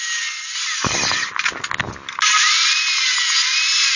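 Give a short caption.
Table saw ripping wood, the blade's pitch dipping and rising as it cuts, with a few brief breaks. The sound is thin, with no low end.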